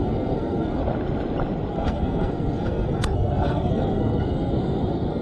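Ocean surf washing over a rock ledge: a steady rushing noise, with a single sharp click about three seconds in.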